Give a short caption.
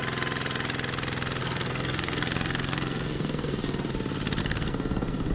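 Kubota walking tractor's single-cylinder diesel engine running hard as the machine churns in deep mud, its pitch shifting a couple of times with the throttle.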